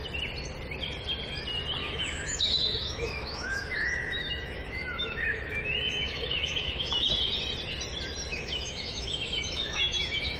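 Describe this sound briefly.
Songbirds singing, many short overlapping calls and phrases.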